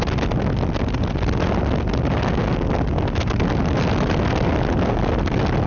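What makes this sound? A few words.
wind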